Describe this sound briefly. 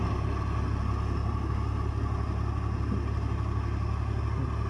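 Farm tractor's diesel engine running steadily under load as it pulls a rotary tiller through dry soil, slowly fading as the tractor moves away.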